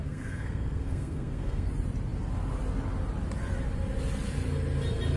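Steady low background rumble, like distant road traffic, with two short bird-like calls, one early and one a little past the middle.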